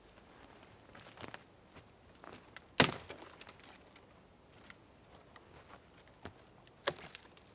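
Dry dead branches snapping as they are broken off by hand for firewood: a few sharp cracks, the loudest about a third of the way in and two more near the end, with lighter twig snaps and rustling between.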